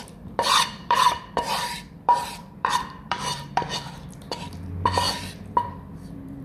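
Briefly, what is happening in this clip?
A metal spoon scraping and knocking against a metal vessel while cooked onion-tomato masala is spooned into a mixer-grinder jar for grinding.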